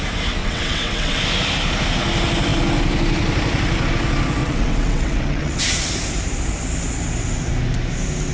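City bus engines idling in a steady low rumble. About five and a half seconds in, a bus's air system lets out a sharp hiss of released air that trails off over a second or so.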